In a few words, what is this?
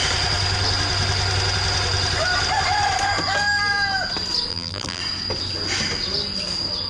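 rooster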